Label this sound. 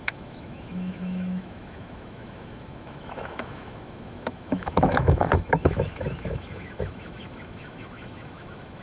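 kayak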